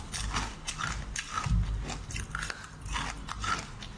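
Close-up chewing and biting of jelly candy: a quick, irregular run of sharp, crisp clicking crunches, with a heavier bite a little under halfway through.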